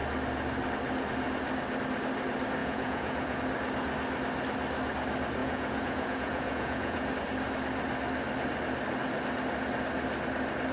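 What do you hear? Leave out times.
Milling machine spindle running with an end mill cutting into an aluminium block, a steady machining whir.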